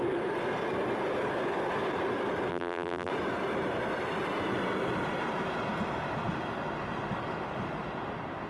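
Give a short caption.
A long-distance passenger train hauled by a ChS2K electric locomotive passes through a station.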